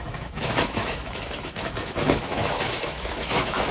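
Plastic packaging bag crinkling and rustling as it is handled, with irregular small clicks and crackles.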